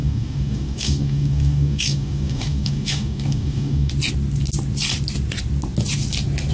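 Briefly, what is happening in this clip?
Butter slime (light air-dry clay) being stretched, pulled apart and squeezed by hand, giving faint, irregular sticky clicks and crackles over a low steady hum.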